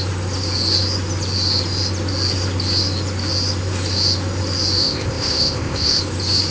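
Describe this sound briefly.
Chorus of insects calling steadily, a high-pitched, rhythmically pulsing trill, with a steady low hum underneath.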